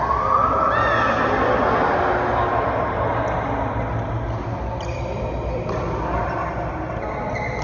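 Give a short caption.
People talking in a large badminton hall, with scattered sharp taps of rackets striking shuttlecocks and a steady low hum.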